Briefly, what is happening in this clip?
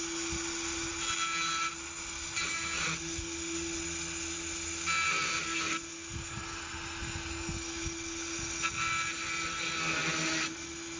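Granberg bar-mounted electric chain sharpener running with a steady motor whine while its grinding stone works the cutters of a rip chain. The grinding noise grows and fades several times as the stone is moved onto and off the teeth.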